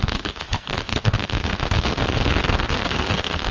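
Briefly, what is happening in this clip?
Accessorize, an RGS consumer firework fountain, spraying sparks with a steady hiss.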